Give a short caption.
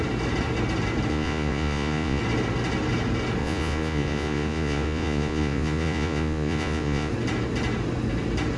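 Steady hum and rush of a running shop heater, with a couple of faint taps as the camshaft is eased into the small-block Chevy 350's cam bearings.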